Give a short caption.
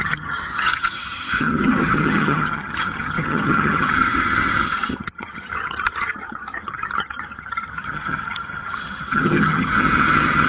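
Scuba diver breathing through a regulator underwater.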